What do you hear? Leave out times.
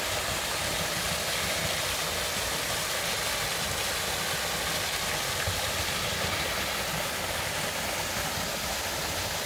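Steady rush of flowing water from a rocky stream and small waterfall.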